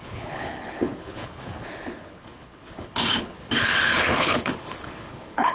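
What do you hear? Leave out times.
Freshly sharpened steel card scraper drawn across a wooden board.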